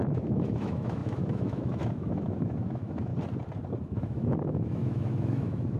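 Wind buffeting the microphone of a moving motorbike: a loud, steady, rough rumble, with the bike running beneath it.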